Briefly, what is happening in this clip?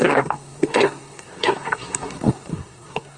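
Wooden beehive supers being handled and stacked onto a hive.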